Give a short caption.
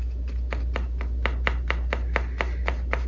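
Small paintbrush dabbing and working paint on a paper plate to mix it.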